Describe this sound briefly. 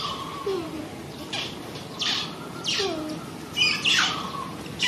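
Animal calls.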